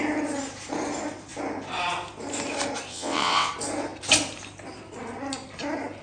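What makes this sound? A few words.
puppy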